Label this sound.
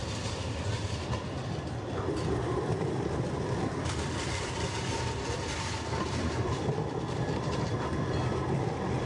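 tram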